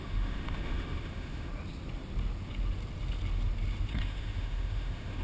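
Steady low road and engine rumble inside a moving vehicle's cabin, with one sharp knock about four seconds in.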